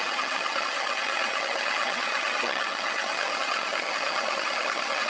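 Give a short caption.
The small electric motor of a Wacky Washer toy washing machine running steadily as its drum spins, an even, unbroken mechanical hum.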